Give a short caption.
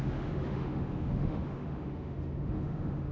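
Steady low hum of a boat motor, with wind buffeting the microphone.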